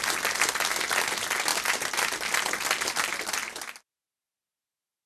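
A room full of people applauding, many hands clapping at once; the applause cuts off suddenly about three and a half seconds in.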